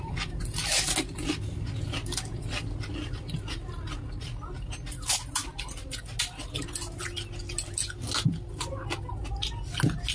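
Crisp hollow golgappa (fuchka) puris being cracked open with the fingers, filled and crunched while eating: many small, irregular cracks and crunches, with a few sharper knocks around eight and a half and nine and a half seconds in.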